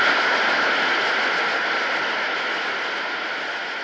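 Congregation applauding, a dense even clatter of clapping that fades out gradually.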